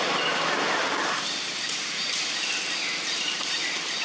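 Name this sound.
vehicle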